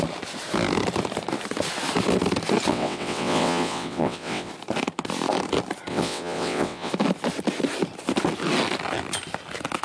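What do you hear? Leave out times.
Hot-air heat gun blowing steadily, used to soften vinyl upholstery.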